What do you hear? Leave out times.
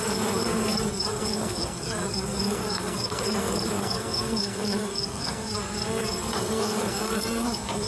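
Honey bees buzzing at a hive entrance: a steady, many-bee hum that wavers slightly as individual bees fly past the microphone.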